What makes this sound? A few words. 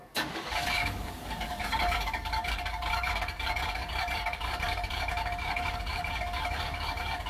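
truck engine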